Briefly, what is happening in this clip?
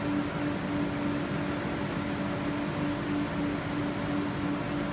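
Photo-etching spray machine running: a steady mechanical hum over an even hiss of pumps and spraying etchant, with a constant low tone.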